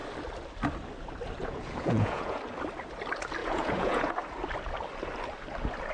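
Shallow sea water lapping around a wooden outrigger boat while a nylon fishing net is handled, with two sharp knocks, one about a second in and one a little past four seconds.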